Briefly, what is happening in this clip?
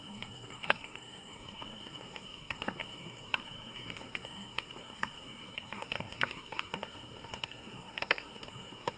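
Wood campfire crackling.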